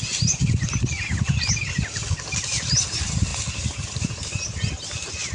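A herd of water buffalo moving and grazing over dry leaf litter, giving irregular low rustles and thuds, with small birds chirping throughout in short falling notes.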